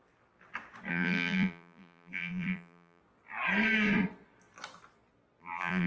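Red deer stag roaring in the rut: four hoarse bellows, each rising and falling in pitch. The third is the longest and loudest, and the last begins near the end.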